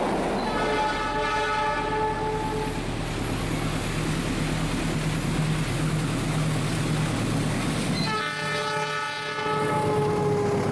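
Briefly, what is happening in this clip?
Diesel train running close by with a steady rumble and wheel rattle.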